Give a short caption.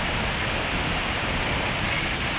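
Steady rushing of a large waterfall: falling water makes an even, unbroken hiss with a deep rumble underneath.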